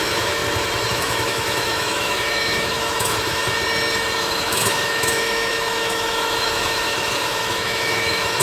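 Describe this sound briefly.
Electric hand mixer whipping egg whites in a glass bowl.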